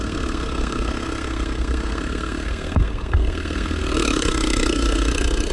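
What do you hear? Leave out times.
Dirt bike engine running and revving up and down as the bike is ridden over sandy trail.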